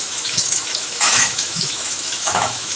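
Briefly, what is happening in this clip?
Shallots frying in hot oil in a metal kadai: a steady sizzle and crackle.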